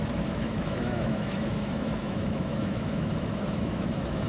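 Steady wind buffeting the microphone of a camera riding along a road, a continuous low rumbling rush with no distinct events.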